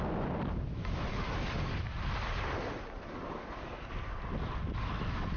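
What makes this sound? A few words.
wind noise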